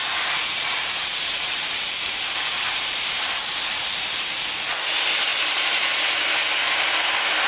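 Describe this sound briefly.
CNC oxy-fuel cutting torch hissing steadily as its oxygen jet cuts steel plate, with a few brief breaks.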